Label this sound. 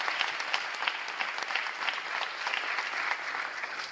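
applause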